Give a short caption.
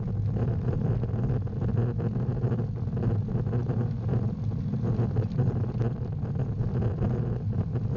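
Steady low rumble of wind and road vibration on a bicycle-mounted camera's microphone while riding a road bike uphill.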